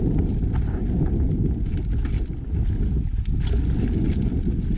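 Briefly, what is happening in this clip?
Wind buffeting an action camera's microphone over the rumble of mountain bike tyres rolling fast on a dirt trail, with sharp rattles and knocks of the bike over bumps.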